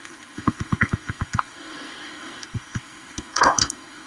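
Computer keyboard keystrokes: a quick run of about ten light key clicks, then a pause and two louder clicks shortly before the end.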